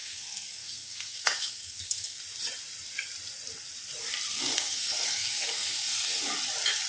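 Crushed garlic sizzling in hot oil with mustard seeds and cumin in a non-stick kadhai, a steady frying hiss. From about halfway through, a spoon stirring and scraping in the pan adds louder clicks and scrapes.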